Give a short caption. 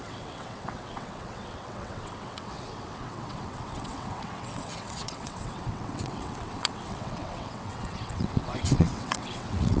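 A horse's hoofbeats thudding on sand arena footing at the canter.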